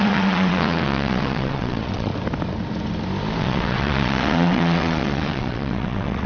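Paramotor engine and propeller running in flight, its pitch sinking after the start, rising and falling again around the middle and climbing once more near the end as the throttle changes, with a steady rush of wind.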